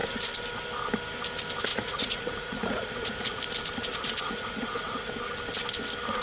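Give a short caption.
Plastic clicking and clacking of a YJ MoYu AoSu 4x4 speed cube as its layers are turned quickly by hand during a solve, in irregular rapid runs of clicks.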